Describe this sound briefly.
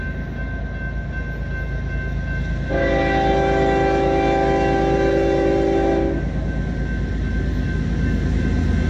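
Approaching Union Pacific diesel locomotive sounding its multi-chime air horn for the crossing.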